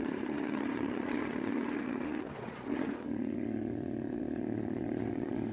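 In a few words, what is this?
motorcycle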